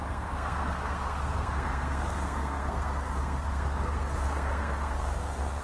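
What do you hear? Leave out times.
Steady wind noise on the microphone.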